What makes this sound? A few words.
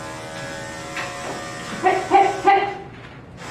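hair clipper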